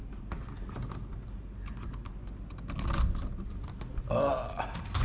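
Handheld movement noise of someone walking indoors: scattered clicks and knocks from footsteps and handling, with a heavier thump about three seconds in. Just after four seconds, as a wooden room door is reached, there is a short creak, then a thump near the end.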